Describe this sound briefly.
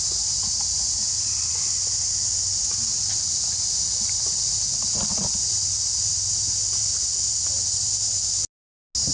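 Steady, high-pitched insect chorus, with faint rustles and small ticks underneath.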